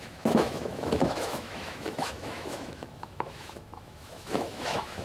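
Two grapplers rolling through a sweep on a training mat: scattered thuds and scuffs of bodies, skin and rash guards on the mat, the loudest thumps coming between about half a second and a second in, with a few more near the end.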